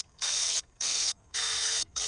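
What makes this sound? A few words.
power tool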